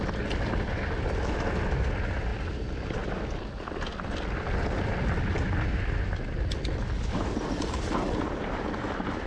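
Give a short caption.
Mountain bike on the move: wind rushing over the camera's microphone and tyres rolling over a rough trail, with scattered clicks and knocks from the bike.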